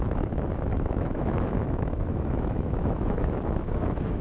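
Wind buffeting the microphone of a moving motorcycle, a steady rushing noise over the sound of the engine and the road.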